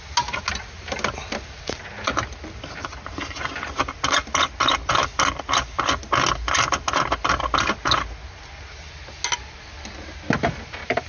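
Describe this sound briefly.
Hands working in the cargo area of a BMW X5 E53, handling the trim panels and spare wheel: scattered clicks, knocks and rattles.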